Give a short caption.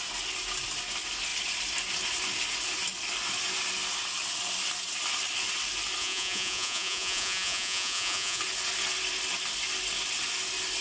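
Chicken pieces sizzling steadily as they fry in hot oil in a nonstick wok, with metal tongs clicking and scraping against the pan as the pieces are turned.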